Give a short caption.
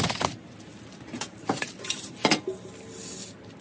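Hand scooping potting soil out of a stainless steel stock pot, with rustling soil and a few sharp metallic knocks and clinks from the pot.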